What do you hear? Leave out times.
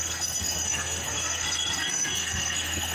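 Truck-mounted borewell drilling rig running steadily while drilling, a constant low drone with a steady, high-pitched metallic whine over it.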